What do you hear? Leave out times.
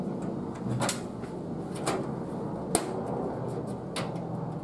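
Thin metal I/O shield being pressed into the rear opening of a steel PC tower case: rubbing and handling noise with a handful of sharp metallic clicks.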